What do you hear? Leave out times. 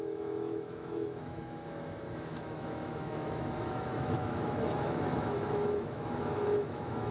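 2019 Mazda MX-5 RF's 2.0-litre four-cylinder engine at full throttle, heard from inside the cabin.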